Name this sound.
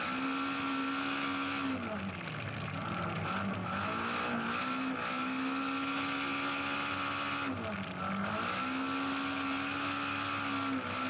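car engine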